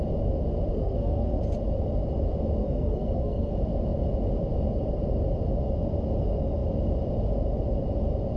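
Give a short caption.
Steady flight-deck noise of a Boeing 737-800 on final approach: an even low rush of airflow and engine and air-conditioning noise with a steady hum and a faint high whine.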